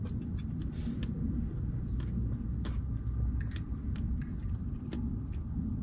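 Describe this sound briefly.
Eating sounds: irregular small clicks and taps of a fork on a plate, with chewing, over a steady low background rumble.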